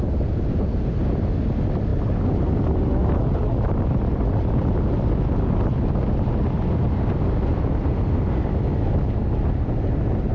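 Steady rush of wind on the microphone mixed with motorcycle engine and road noise while riding at about 35 to 50 km/h.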